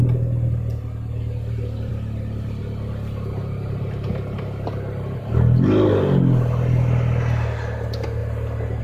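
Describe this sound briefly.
Straight-piped 2014 Ford Focus ST's turbocharged four-cylinder exhaust heard from inside the cabin while driving.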